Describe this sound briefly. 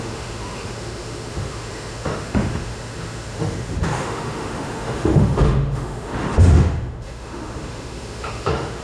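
Knocks, thumps and clatter of a tyre and alloy wheel being handled by hand beside a tyre changer, over a steady background hum.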